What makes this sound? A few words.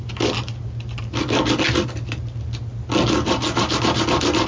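rubbing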